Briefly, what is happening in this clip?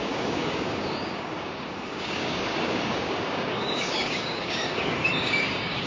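Bird calls and chirps over a steady rushing wash of water or surf.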